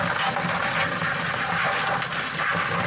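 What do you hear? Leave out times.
Live land crabs scrabbling in a plastic bucket with a little water: a steady rustling hiss with many small clicks of legs and claws against the plastic and each other.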